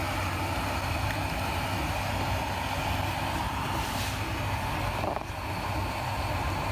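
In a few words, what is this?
hum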